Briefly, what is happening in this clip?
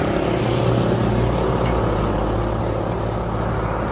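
An engine running steadily at an even speed.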